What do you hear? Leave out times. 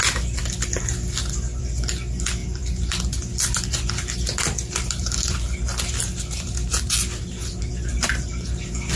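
Small highlighter box being opened by hand.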